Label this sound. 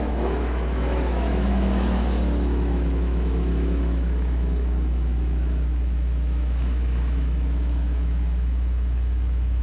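race cars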